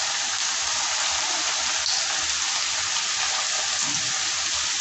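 Oil sizzling steadily as gulab jamun dough balls deep-fry in a pan, with occasional small pops, the sharpest about two seconds in.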